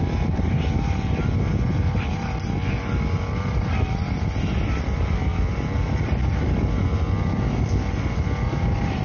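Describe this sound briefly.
Backpack brush cutter's small petrol engine running at working speed as its blade cuts grass, the engine note wavering slightly up and down.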